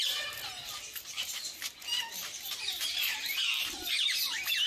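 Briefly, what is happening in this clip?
Indian ringneck parakeets squawking and screeching in quick runs of sharp, high calls.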